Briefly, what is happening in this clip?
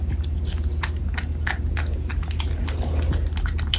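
A cat licking Churu paste treat from a ceramic saucer: many small, irregular wet licking clicks and ticks, faint, over a steady low hum.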